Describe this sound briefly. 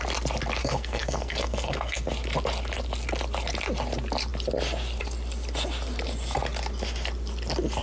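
Irregular wet smacking and clicking from a Boston Terrier mother licking and mouthing her newborn puppies.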